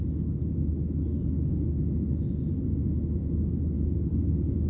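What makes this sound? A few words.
airliner cabin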